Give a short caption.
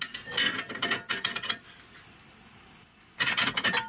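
Steel parts clinking, knocking and scraping as an angle grinder is fitted and clamped into a welded steel bracket.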